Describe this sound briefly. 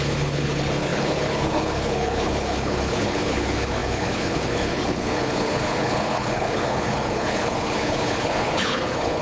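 A hydraulic pipe bender's electric pump motor runs with a steady hum.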